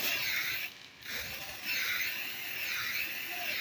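Aerosol spray-paint can hissing as paint is sprayed onto a sewing machine body, in two sprays with a short break about a second in.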